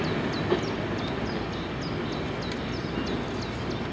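Green heritage diesel railcar running away, a low steady rumble. A bird repeats a short high falling chirp about three times a second over it.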